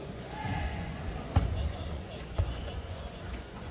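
Table tennis rally: sharp clicks of the plastic ball striking paddles and the table, the loudest about one and a half seconds in, over background chatter.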